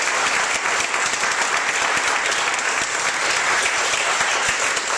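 Audience applauding steadily after a short talk, a dense even patter of many hands clapping in a large hall.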